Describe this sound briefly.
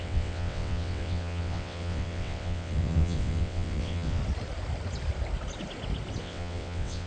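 Outdoor ambience: a low, uneven rumble on the phone's microphone that swells and fades.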